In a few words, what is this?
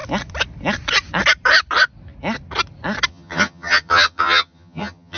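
night heron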